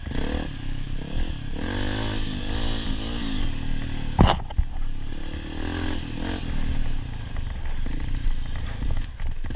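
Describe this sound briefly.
Honda CRF250F's single-cylinder four-stroke engine revving up and down as the dirt bike is ridden hard over a race trail, its pitch rising and falling again and again.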